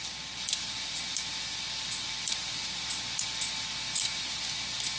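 Computer mouse buttons clicking, about six sharp clicks roughly a second apart, as gradient handles are grabbed and released in a drawing program, over a faint steady hum.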